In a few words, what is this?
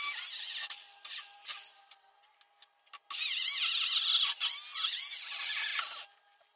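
angle grinder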